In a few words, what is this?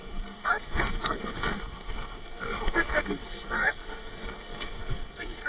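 voice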